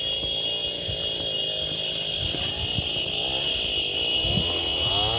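An engine running, its pitch rising and falling more from about four seconds in, over a steady high-pitched buzz and a few low thumps.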